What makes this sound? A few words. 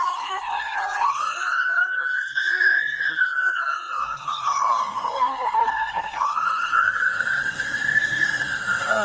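police siren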